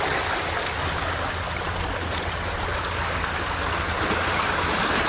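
Steady rushing noise of sea water washing along a rocky shore, with a faint steady low hum underneath.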